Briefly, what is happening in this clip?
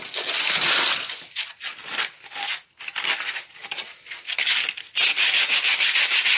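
Wooden board being sanded by hand with a sheet of sandpaper.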